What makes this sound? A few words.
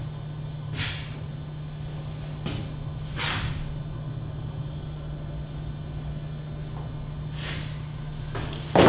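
object handling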